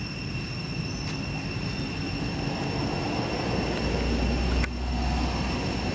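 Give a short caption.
Steady outdoor background noise.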